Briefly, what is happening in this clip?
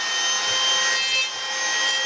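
A 65 mm router motor on a pantorouter spins up to a steady high whine.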